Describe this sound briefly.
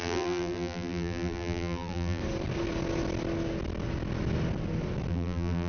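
Car engine heard from inside the cabin, accelerating hard with its pitch climbing and dropping back at each gear change.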